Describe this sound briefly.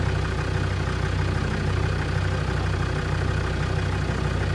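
4x4 engine idling steadily with a low hum as an off-road vehicle crawls slowly down a rocky track.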